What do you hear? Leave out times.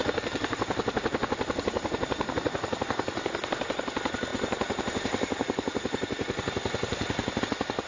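Boeing CH-47 Chinook tandem-rotor helicopter hovering: a rapid, steady beat from its two rotors, with a high turbine whine over it.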